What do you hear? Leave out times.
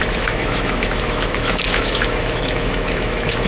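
Cats licking and chewing a treat held out in a hand: faint wet clicks and smacks, a few sharper ones now and then, over a faint steady hum.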